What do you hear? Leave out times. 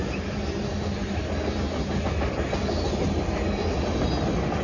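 Freight cars of a mixed freight train (boxcars, tank cars and covered hoppers) rolling past on straight track.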